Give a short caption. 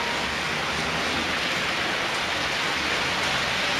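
A steady, even hiss with no distinct knocks or clicks, unchanged as the model train passes out of sight.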